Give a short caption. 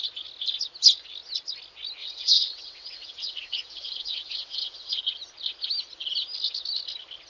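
Dense, unbroken high-pitched chirping and twittering of small birds, many short notes overlapping throughout.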